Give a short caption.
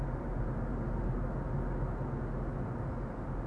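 Car driving along a street, heard from inside the cabin.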